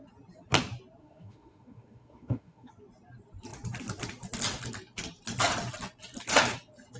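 A sharp click about half a second in, then a run of rustling crackles from about three and a half to six and a half seconds in: a foil trading-card pack being handled and torn open.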